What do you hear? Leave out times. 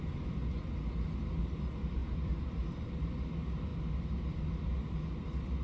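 Steady low rumble of an Airbus A320's jet engines at taxi power, heard inside the cabin while the airliner taxis, with no spool-up.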